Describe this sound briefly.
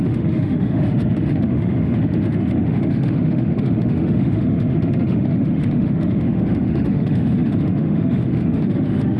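Boeing 737-800 cabin noise from a window seat over the wing, climbing after takeoff: the CFM56 engines and rushing air make a steady, deep noise, with a faint steady hum above it.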